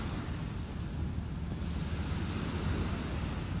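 Steady outdoor background noise: an even, soft hiss with no distinct events.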